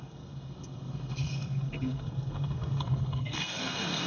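Steady low drone of a car's engine and tyres heard from inside the cabin while driving. About three and a half seconds in, it gives way abruptly to a steady hiss.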